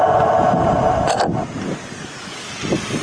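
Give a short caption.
Ghost-box app playing through a phone's small speaker.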